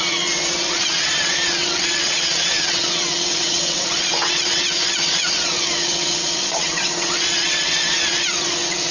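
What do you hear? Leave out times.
Hand-held power tool running on a solid-wood slab with a steady high whine.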